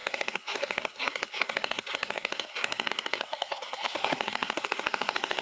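Airsoft electric guns firing full-auto in short, rapid bursts, one after another with brief gaps, each burst a fast rattle of shots over a buzzing gearbox.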